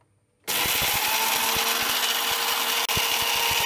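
Electric mixer grinder with a stainless steel jar switching on about a second in and grinding roasted whole spices into powder: a loud, steady motor whirr with the spice pieces rattling against the jar. It breaks off for an instant near the end, then runs on.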